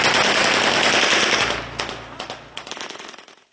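Automatic gunfire in a long rapid burst of evenly spaced shots over crowd noise, fading away in the second half.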